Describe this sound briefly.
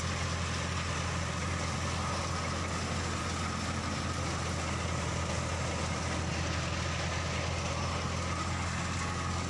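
Massey Ferguson 1035 tractor's three-cylinder diesel engine running steadily under load, driving a thresher that is threshing mustard. The low drone stays constant, with a steady high whine above it.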